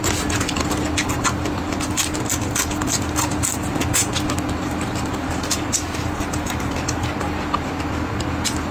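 Close-miked eating sounds: chewing, with irregular wet mouth clicks and smacks. A faint steady hum runs underneath.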